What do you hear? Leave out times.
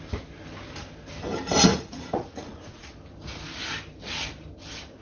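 Kitchenware being handled: a series of short scrapes, rubs and knocks.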